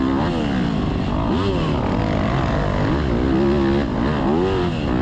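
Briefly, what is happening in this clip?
Motocross dirt bike engine heard from an onboard camera, revving hard and rising and falling in pitch again and again as the rider opens the throttle and rolls off through the track's sections.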